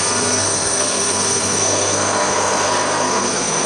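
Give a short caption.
Milling machine cutting aluminium with an end mill.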